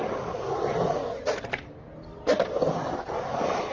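Skateboard wheels rolling on the concrete bowl, a steady rolling roar that rises and falls as the skater carves, broken by a few sharp clacks, the loudest about two and a half seconds in.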